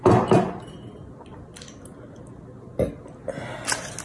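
A woman burping twice in quick succession about half a second in, with a smaller burp a few seconds later. Near the end comes a breathy puff of air blown out through her cheeks.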